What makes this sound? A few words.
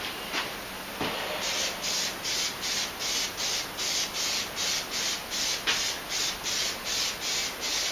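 spray can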